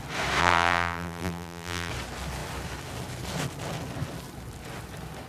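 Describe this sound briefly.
Soaked sponge squeezed in a sink full of soapy suds.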